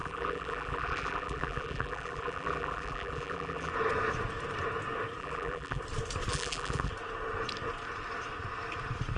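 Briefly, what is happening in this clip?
Mountain bike rolling fast downhill on a gravel and dirt track, heard from a helmet-mounted action camera: a continuous rushing tyre noise on loose stones, with scattered knocks and rattles as the bike hits bumps.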